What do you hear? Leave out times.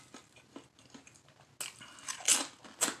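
A person eating a veggie sub sandwich: close-up chewing with a dense, irregular run of small sharp mouth clicks, and the soft bread pulled apart by hand now and then.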